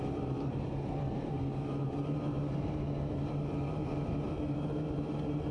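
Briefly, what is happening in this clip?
Ski-Doo two-stroke E-TEC snowmobile engine running steadily under way on the trail.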